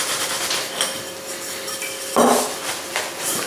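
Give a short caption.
Wooden rolling pin rolled over floured chapati dough on a wooden tabletop: a soft, steady rubbing, broken by a handful of sharp wooden knocks as the pin meets the table.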